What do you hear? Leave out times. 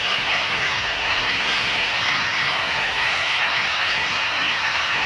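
Long HO-scale model coal train running on the layout: a steady, even whirr of many metal wheels rolling on the rails, with no change in level.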